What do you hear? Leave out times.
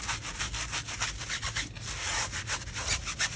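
A wheel brush and wash mitt scrub a soapy alloy wheel in repeated rubbing strokes.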